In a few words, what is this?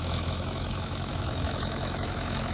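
backhoe loader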